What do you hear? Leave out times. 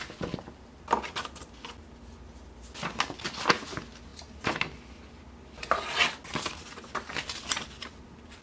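Unpacking by hand: irregular rustling and scraping of a cardboard box and a paper instruction sheet, with sharp clicks and knocks of clear plastic packaging.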